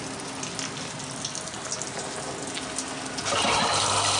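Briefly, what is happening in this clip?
Hobart AMXXS31 hood-type commercial dishwasher running its cycle.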